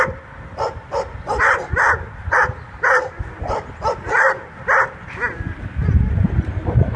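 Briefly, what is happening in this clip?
A dog barking repeatedly.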